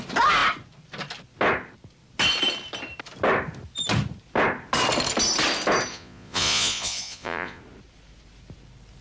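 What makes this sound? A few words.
breaking glass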